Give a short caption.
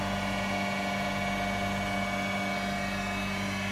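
Transformer oil filtration machine running: its electric motors and pumps give a steady hum with several fixed tones.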